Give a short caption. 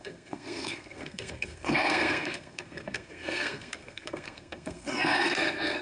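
Rubber blow-off valve hose being worked by hand onto its plastic fitting, with scattered small clicks and rubbing.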